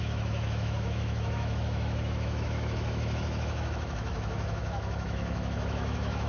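Diesel engine of a wooden abra water taxi, heard from on board, running with a steady low drone as the boat pulls away from the dock; the low hum eases slightly about halfway through.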